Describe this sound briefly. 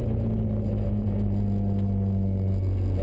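Mazda RX-7's two-rotor rotary engine heard from inside the cabin at hard throttle.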